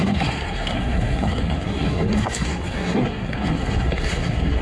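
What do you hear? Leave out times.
Wind rumbling on the microphone of a camera mounted on a kayak on open water, a steady low noise.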